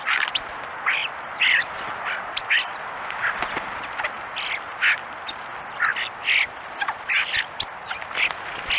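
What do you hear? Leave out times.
A flock of European starlings feeding together, giving many short, harsh calls and chatters one after another.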